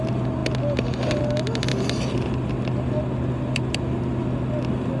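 Car cabin noise while driving at road speed: a steady low drone of engine and tyres, with a few light clicks.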